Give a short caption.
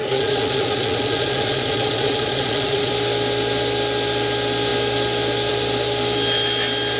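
Shop dust collector switched on by remote, its motor spinning up with a rising whine to a steady hum.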